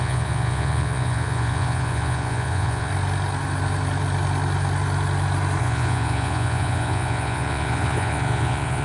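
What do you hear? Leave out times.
1941 Farmall H tractor's four-cylinder engine running steadily while the tractor is driven slowly across the grass.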